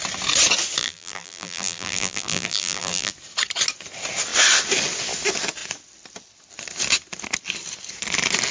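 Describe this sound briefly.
Plastic sheeting crinkling and rustling as hands work through it, with scattered short clicks and scrapes.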